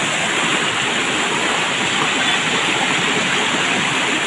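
Shallow river water rushing over rocks and small rapids, a steady rush with no breaks.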